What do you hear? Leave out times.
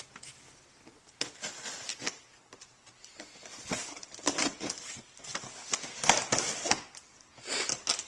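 A taped cardboard shipping box being opened by hand: irregular rustling, scraping and tapping of cardboard and clear packing tape, with many short clicks.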